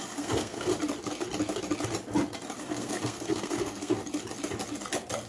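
Hand balloon whisk beating a runny egg, sugar and oil batter in a glass bowl: rapid, even strokes of the wires through the batter and against the glass.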